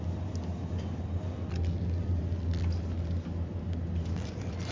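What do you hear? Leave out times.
A steady low rumble, with scattered light crinkles and taps of plastic-wrapped produce being handled and set down in a plastic shopping basket.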